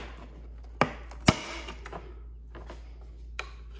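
Plastic clips of a truck tow mirror's glass backing plate snapping loose as the glass is pried off by hand: three sharp snaps in the first second and a half, the third the loudest, then a few fainter clicks.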